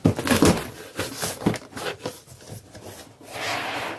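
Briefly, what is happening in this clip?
Cardboard shipping box being unpacked.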